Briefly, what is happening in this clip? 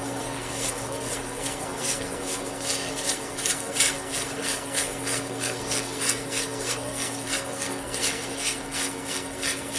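The threaded top race of a vintage Schwinn headset being unscrewed by hand, metal threads scraping in a run of light ticks.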